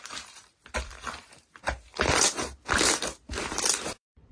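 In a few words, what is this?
slime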